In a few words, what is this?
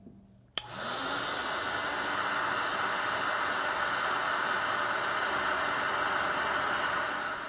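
heat gun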